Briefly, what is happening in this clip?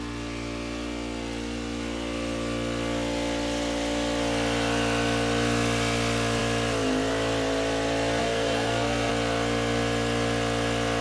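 Honda engine-driven water pump running steadily, its small four-stroke engine giving a constant hum.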